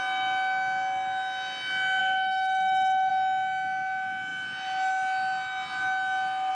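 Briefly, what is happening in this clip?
Federal Signal 2001-130 single-tone rotating electromechanical outdoor warning siren sounding a steady alert tone. The pitch holds level while the loudness swells and dips as the horn turns.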